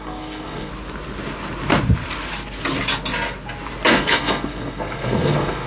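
Clothes being pulled off and flung about: several quick, sharp fabric swishes and knocks at irregular times, the loudest about four seconds in.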